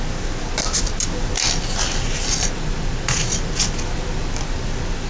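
Trading cards being handled at a table: about a dozen short, high-pitched scrapes and clicks of card stock sliding against card stock and plastic.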